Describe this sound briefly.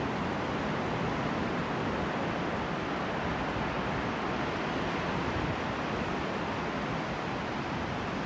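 Pacific Ocean surf breaking on a sandy beach: a steady, continuous rush of waves.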